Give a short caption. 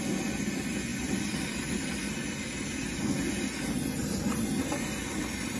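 Brazing torch flame burning with a steady, even rushing noise as a copper refrigerant tube joint on a refrigerator compressor is heated and brazed.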